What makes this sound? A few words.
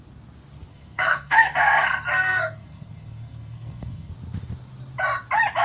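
rooster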